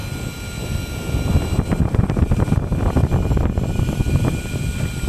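A fishing boat's engine running, with wind buffeting the microphone, heard as an uneven low rumble with a faint steady whine. Light knocks come now and then.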